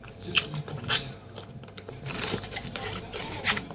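Close-miked eating of grilled chicken in lavash: biting and chewing, with two sharp crunches in the first second or so. Then a denser stretch of crackly crunching and crinkling begins about two seconds in.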